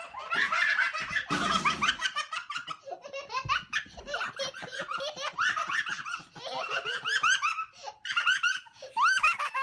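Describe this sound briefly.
Young children laughing hard in long, almost unbroken bouts of belly laughter and giggling.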